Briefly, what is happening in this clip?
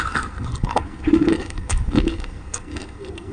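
Close-up crunching and chewing of a piece of white clay, picked up by a lapel microphone held at the mouth.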